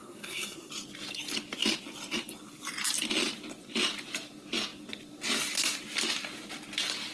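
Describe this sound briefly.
Crinkling of a plastic potato-skins snack-chip bag as a hand reaches in, mixed with crunching as the chips are bitten and chewed, in irregular crackles and clicks throughout.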